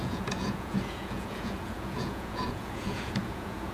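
A turned wooden table column being unscrewed by hand from its round wooden base: a few faint, scattered ticks and creaks of wood turning on wood, over a low steady hum.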